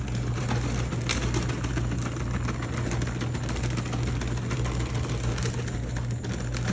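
Crispy fried onions sprinkled by hand over cooked rice in an aluminium foil tray, making light, irregular pattering and crackling ticks, over a steady low hum.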